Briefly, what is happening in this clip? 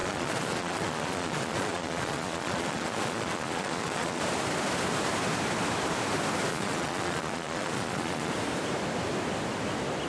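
Ocean waves breaking and surf washing ashore.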